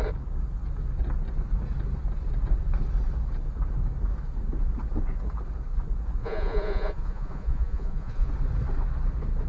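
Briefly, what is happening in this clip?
Steady low rumble of a car's engine and tyres heard from inside the cabin on a slow drive over rough, broken concrete.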